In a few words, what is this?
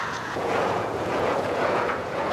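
traffic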